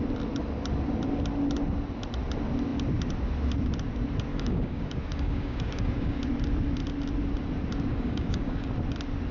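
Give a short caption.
Steady low rumble of wind and road noise picked up by a camera on a road bike being ridden, with many small clicks and knocks scattered throughout.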